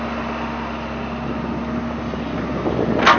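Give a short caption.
Sumitomo hydraulic excavator's diesel engine running steadily while digging.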